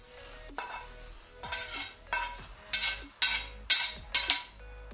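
Dry-roasted fennel and fenugreek seeds being tipped and scraped out of a stainless steel pan into a small steel bowl, the metal pan knocking against the bowl about twice a second with a brief metallic ring. The knocks get louder from about two and a half seconds in.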